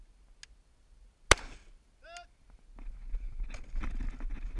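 A single rifle shot about one and a half seconds in, from an AR-style rifle, followed shortly by a brief falling-pitch sound. From about three seconds in there is rustling and clicking of the rifle and gear being handled, with wind buffeting the microphone.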